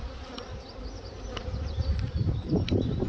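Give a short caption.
Honeybees buzzing in a steady hum around an opened hive, the colony swarming over a lifted brood frame.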